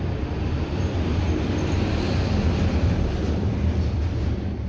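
Corded electric hair clippers buzzing steadily as they cut through long hair, a little louder about two seconds in.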